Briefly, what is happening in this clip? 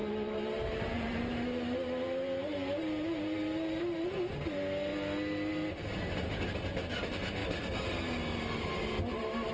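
Mazda RX-7 time-attack race car's engine at full racing pace, heard from inside the cabin. The note climbs under hard acceleration, drops sharply at gear changes and falls away under braking, again and again.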